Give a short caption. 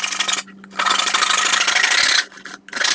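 A hacksaw blade sawing back and forth through a cardboard chip canister, a dry rasping that comes in runs of strokes with brief pauses between them.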